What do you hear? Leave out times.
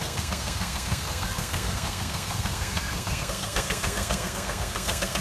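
Steam traction engines working hard under load, their exhaust running in a fast, continuous beat; the hard draft is throwing sparks out of the stacks.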